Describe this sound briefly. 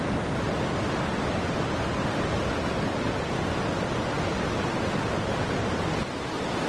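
Waterfall cascading over rock into a pool: a steady, even rush of falling water.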